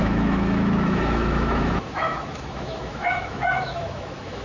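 A steady low hum cuts off suddenly about two seconds in, followed by three short, high-pitched yips of a small dog.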